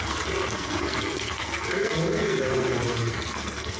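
Fish curry simmering in a kadai over a gas flame, making a steady bubbling hiss.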